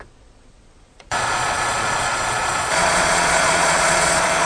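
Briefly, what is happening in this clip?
Cordless drill with a small bit, boring screw pilot holes into a guitar's wooden headstock beside the tuners.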